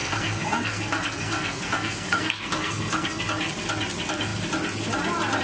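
Horizontal flow-wrap packing machine running, wrapping flour-clay sticks in plastic film, with its sealing and cutting mechanism clattering in a fast, even rhythm.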